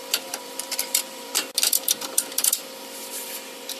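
Irregular sharp metallic clicks and taps of a bolt and hand tools being handled while fitting the lower shock-mount bolt, bunched in the first three seconds, over a faint steady hum.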